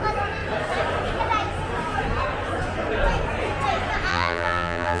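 Indistinct background chatter of many people talking at once, steady throughout.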